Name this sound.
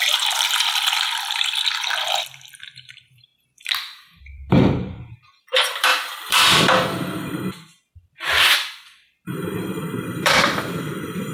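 water pouring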